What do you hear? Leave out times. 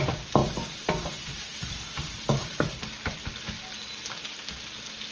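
Diced onion and garlic sizzling in melted butter in a nonstick wok.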